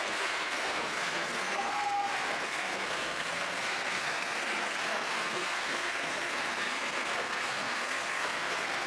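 Large theatre audience applauding steadily, a dense even clapping with no let-up.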